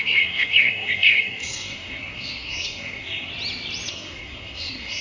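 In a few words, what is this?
birds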